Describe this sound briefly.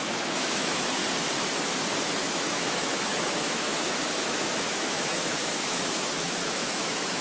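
Steady rushing hiss of a waterfall cascading over granite boulders, even throughout.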